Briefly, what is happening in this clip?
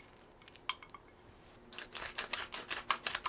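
Chopsticks mixing a mayonnaise-dressed salad in an enamel bowl.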